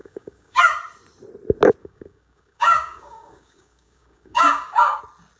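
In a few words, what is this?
dog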